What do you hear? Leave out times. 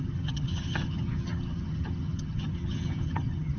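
Garden ambience.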